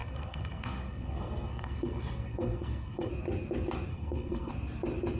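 Marker pen writing on a whiteboard: a run of short strokes and taps as letters are drawn, starting about two seconds in.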